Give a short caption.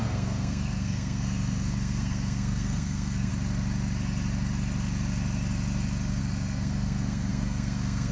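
Pressure washer running steadily: an engine drone under the hiss of high-pressure water on concrete.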